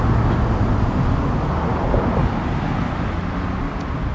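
Steady low rumble of outdoor background noise, fading slightly toward the end, with no distinct events.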